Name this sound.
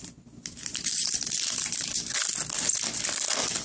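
card pack wrapper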